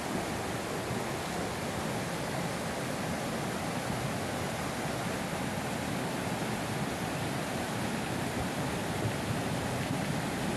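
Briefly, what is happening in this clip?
Muddy floodwater rushing in a steady, unbroken wash of water noise: a flooding torrent spreading across a road.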